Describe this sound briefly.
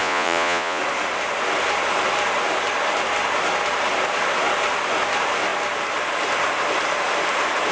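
5 inch gauge model LNER L1 2-6-4T tank locomotive running on a rolling road, its driving wheels and motion turning on the rollers: a steady, unbroken rushing hiss.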